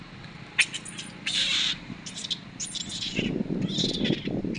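Short, sharp, high-pitched animal squawks, several in a row, the longest about one and a half seconds in.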